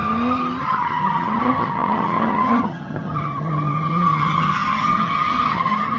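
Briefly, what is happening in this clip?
Drift cars' engines revving up and falling back again and again as they slide.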